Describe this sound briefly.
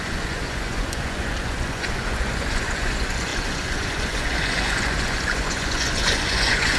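Small waves lapping and washing against a rocky, shell-covered shoreline.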